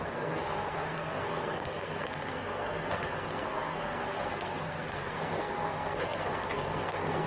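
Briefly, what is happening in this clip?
Steady repair-shop background noise: an even rumble with a low hum and a few faint clicks.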